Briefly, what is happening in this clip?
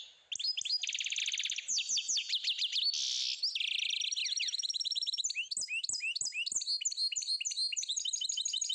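Domestic canary singing: long, high-pitched phrases of fast rolling trills, broken by a few short pauses.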